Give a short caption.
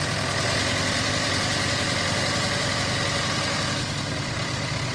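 McCormick CX105 tractor's four-cylinder diesel engine running steadily at low revs as the tractor is driven slowly.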